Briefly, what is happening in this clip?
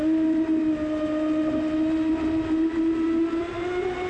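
Traxxas Spartan RC speedboat's brushless electric motor and drivetrain whining loudly, heard from on board with water rushing against the hull.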